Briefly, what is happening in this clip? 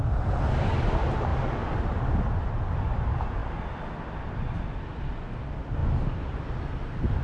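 Car on the move: a steady low rumble of road and engine noise with wind hiss.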